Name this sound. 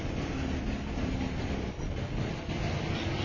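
street traffic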